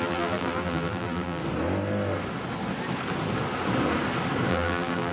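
Waterfall roaring: a steady, loud rush of heavy falling water and churning spray.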